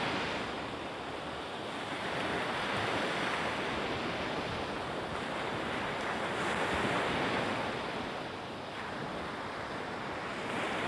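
Small waves washing on a harbour shore with some wind, a steady rushing that swells and fades about every four seconds.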